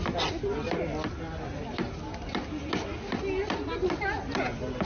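Kitchen knife chopping a tomato on a plastic cutting board: a dozen or so sharp knocks at an uneven pace, about two a second.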